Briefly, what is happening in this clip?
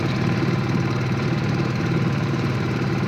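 Outboard motor of a PVC inflatable boat running at a steady speed, its pitch holding even with no revving up or down.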